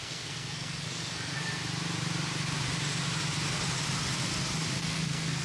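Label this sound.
vehicle engine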